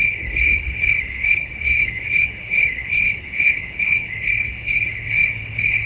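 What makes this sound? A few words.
cricket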